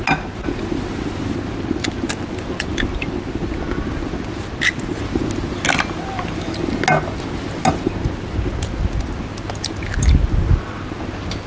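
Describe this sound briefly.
Fresh eggs being cracked on the rim of a ceramic bowl: about six sharp, separate taps of shell on glazed pottery, with a few fainter ticks of shell handling between them.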